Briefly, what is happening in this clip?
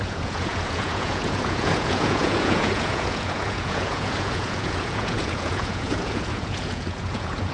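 Steady wash of seawater with some wind, swelling a little now and then, over a faint even low hum.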